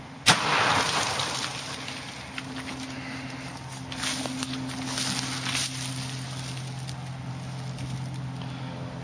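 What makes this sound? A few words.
gunshot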